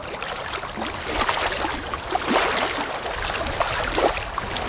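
Calm lake water lapping faintly on a stony shore, in small irregular plops and trickles.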